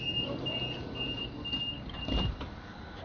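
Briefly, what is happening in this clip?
London tram's door-closing warning.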